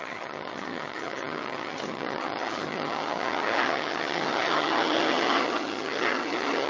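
Boeing B-17G Flying Fortress's four Wright R-1820 Cyclone radial piston engines running as the bomber banks and passes overhead, growing louder to a peak about five and a half seconds in, then easing slightly.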